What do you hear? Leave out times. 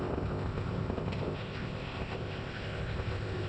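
Honda Innova 125 cc single-cylinder four-stroke engine running under way on a heavily laden step-through motorcycle, its note holding steady for stretches and shifting in pitch as the speed changes.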